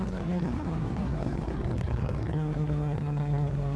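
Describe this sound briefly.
Onboard sound of a Kawasaki ZX-14's inline-four engine, its pitch climbing and dropping back again and again as the throttle is rolled on and off through the bends. It is heavily overlaid with wind and road noise.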